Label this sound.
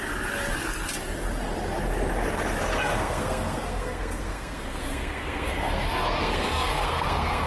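car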